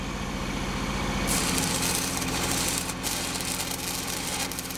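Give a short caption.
Stick (shielded metal arc) welding on the thick steel ear of an excavator bucket: a steady crackling arc over a constant low hum.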